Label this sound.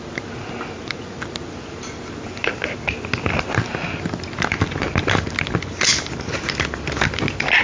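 handling noise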